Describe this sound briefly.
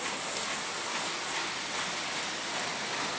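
Märklin model trains running on grey metal track.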